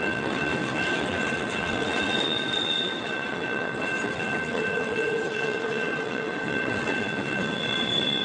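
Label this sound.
freight train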